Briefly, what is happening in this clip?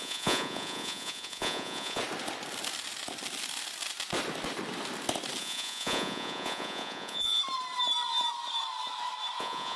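A fireworks display: a dense crackling of bursting shells.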